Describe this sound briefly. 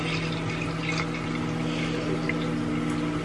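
Coffee machine brewing: its pump hums steadily while coffee streams into glass mugs with a pouring, trickling sound.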